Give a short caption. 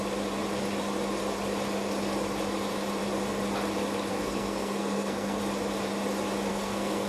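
Beko WKB 61022 front-loading washing machine in its wash phase.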